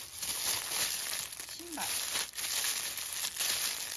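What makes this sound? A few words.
plastic bag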